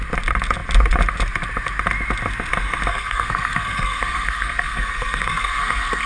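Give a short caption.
Steady rush of wind and wet-road tyre noise picked up by a bicycle-mounted camera riding in the rain, over a low rumble.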